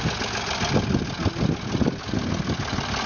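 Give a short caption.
Ford 3000 tractor's three-cylinder engine running steadily under load as it pulls a mounted plough through stubble.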